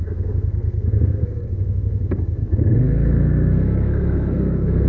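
Polaris Sportsman XP 850 ATV's twin-cylinder engine idling, then revving up a little over two and a half seconds in as the quad pulls away, settling into steady running.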